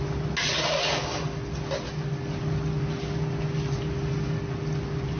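Bare hand mixing seasoned, boiled pork intestines in a large aluminium pot, with one brief rustle of the meat about half a second in. A steady low machine hum runs underneath.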